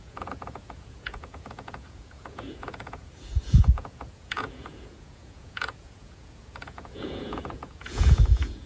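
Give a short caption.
Spektrum NX8 transmitter's scroll wheel clicking in quick runs of ticks as it is rolled through a menu list, with a few low thumps and short soft noises among the clicks.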